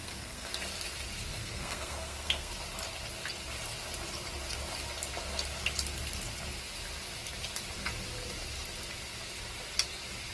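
Spring rolls dipped in egg batter deep-frying in refined white oil in a pan, a steady sizzle with scattered small pops.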